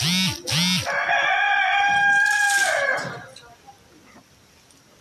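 A rooster crowing once: two short notes, then one long held note, over about three seconds.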